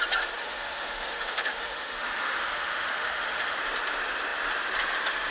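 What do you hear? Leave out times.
Steady vehicle running noise.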